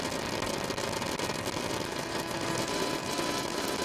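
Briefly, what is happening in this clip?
Black MIDI playback through a Steinway grand piano soundfont, with nearly every key sounding at once at enormous note density. The piano notes merge into a loud, steady, dense wall of noise.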